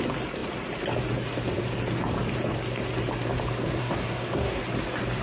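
Water boiling hard around sausages in a frying pan, a steady bubbling hiss with many small pops. This is the parboiling stage, before the water boils away. A low steady hum comes in about a second in.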